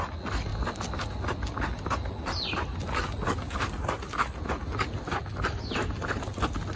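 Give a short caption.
A Cavalier King Charles Spaniel's paws, in booties, pattering on asphalt as it trots.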